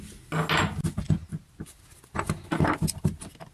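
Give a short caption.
Small rusty table vice being taken apart by hand: scattered metal clicks, clinks and scrapes as the vice body is handled and a screwdriver works the jaw-plate screws, with several louder clattering bursts.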